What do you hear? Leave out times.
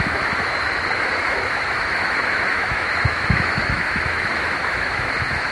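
Steady rush of creek water running over a shallow riffle.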